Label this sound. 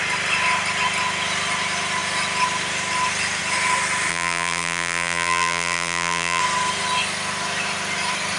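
engine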